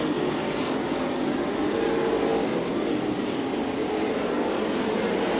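Several street stock race cars' engines running at racing speed, a steady mixed drone.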